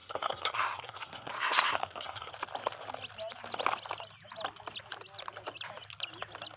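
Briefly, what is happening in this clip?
A flock of young chicks peeping continuously, a dense chorus of short, high chirps.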